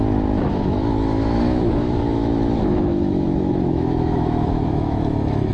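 Kawasaki dirt bike engine running at a steady throttle while riding a dirt trail, its note dipping and rising briefly a second or two in.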